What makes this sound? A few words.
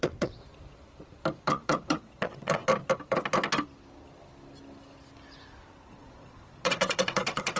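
tapping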